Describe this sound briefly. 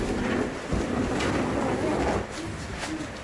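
Bedding and a foam mattress being handled: fabric rustling and soft bumps as the mattress is lifted and stood on its edge against the wall.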